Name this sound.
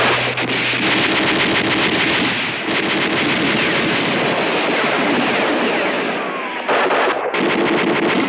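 machine gun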